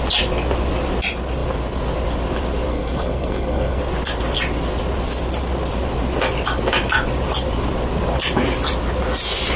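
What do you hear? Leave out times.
Close-miked mukbang eating sounds: wet chewing and lip smacking on braised chicken, with scattered sharp mouth clicks.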